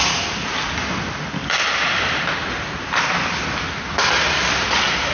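Ice hockey play in an indoor rink: four sharp clacks of sticks, puck and skates on the ice, each trailing off in a hissing echo, over a steady rink rumble.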